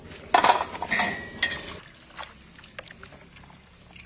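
Water splashing and trickling as handfuls of raw jackfruit pieces are lifted and rinsed in a steel pot of water. The splashing is loudest for about a second and a half near the start, then thins to small drips and clicks.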